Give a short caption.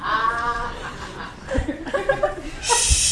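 Laughter, in a few bursts.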